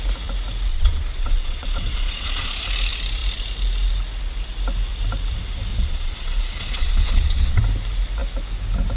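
Mountain bike ridden along a snowy trail: a steady low rumble of wind and riding on the microphone, with scattered clicks and rattles from the bike and its tyres on the snow.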